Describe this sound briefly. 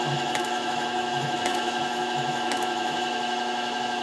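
Pfaff 1245 industrial walking-foot sewing machine stitching leather very slowly, stitch by stitch.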